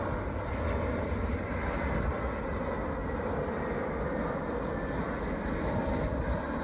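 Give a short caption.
Airliner jet engine noise.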